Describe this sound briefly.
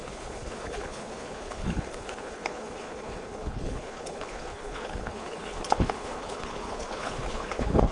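Bicycle riding along a paved street: wind buffeting the microphone in irregular low gusts over a steady background of road noise.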